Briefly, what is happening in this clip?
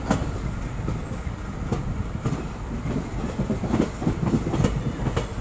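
Passenger train coaches running along the track.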